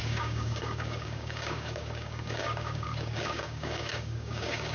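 Poly deco mesh rustling and crinkling in short, irregular spells as hands push a flower stem through it and tuck it behind the wire wreath frame, over a steady low hum.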